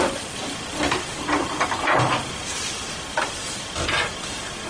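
A handful of faint, irregular clicks and light taps from small parts being handled on a workbench, the loudest about two seconds in.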